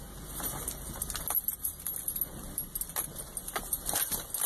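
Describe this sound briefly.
Vehicle cab jolting along a rough dirt trail: a steady low engine and road rumble with irregular rattles and clinks of loose things shaking in the cab.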